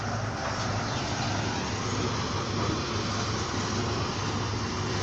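A motor vehicle's engine running steadily: an even low drone that holds the same pitch, with no revving.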